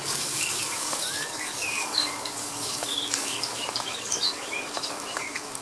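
Songbirds chirping over the rustle and crackle of a dry-grass tinder bundle being handled and blown on to bring an ember to flame.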